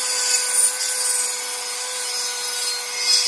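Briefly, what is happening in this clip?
Power tools working wood: a motor runs at a steady pitch while wood is ground and sanded.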